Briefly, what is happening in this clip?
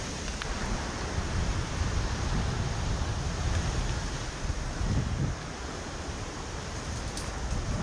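Steady rushing wind noise on a camera microphone.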